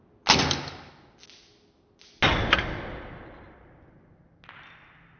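A demonstration dart launcher firing at a hanging target: two sharp bangs about two seconds apart, each dying away over about a second, with fainter knocks between and after them.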